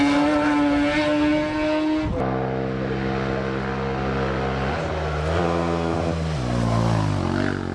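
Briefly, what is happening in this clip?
Racing engines of a competition quad and sport motorcycles at hard throttle, revving high, with the pitch stepping and falling through gear changes and lifts of the throttle. Three different runs follow one another, each breaking off abruptly into the next.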